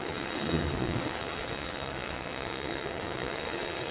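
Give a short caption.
Boeing 747-400ERF freighter's jet engines running, a steady high whine over rumble.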